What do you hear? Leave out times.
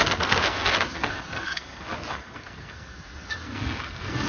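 Wind rushing over the microphone while riding a motorcycle, with engine and road noise underneath.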